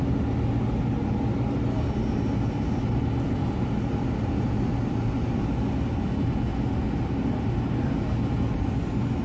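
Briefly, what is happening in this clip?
Steady running rumble of a CTrain light-rail car under way, heard from inside the car.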